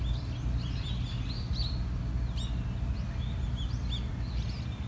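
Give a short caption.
Small birds chirping and twittering throughout over a steady low outdoor rumble.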